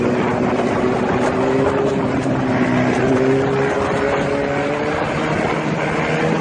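Motorcycle engine running steadily, its pitch drifting gently up and down with the throttle, over road and wind noise.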